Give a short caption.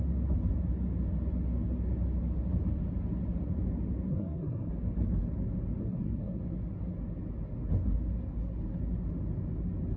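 Steady low rumble of road and engine noise inside a moving car's cabin while driving at speed.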